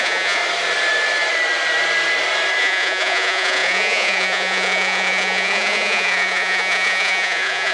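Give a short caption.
The Dr. Mad Thrust 68mm 10-blade electric ducted fan of an RC jet spooling up.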